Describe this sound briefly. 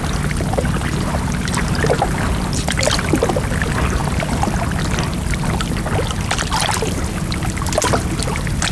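A steady low motor hum, with water trickling and splashing and scattered small knocks over it.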